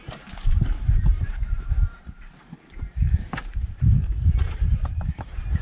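Footsteps on a rocky, partly snow-covered trail: irregular steps with sharp clicks of boots on stone, over uneven low rumbles on the microphone.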